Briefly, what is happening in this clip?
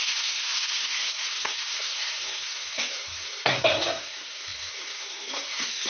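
Tomato puree, freshly ground in a mixer, hitting hot oil and fried onion and garlic in an iron kadai.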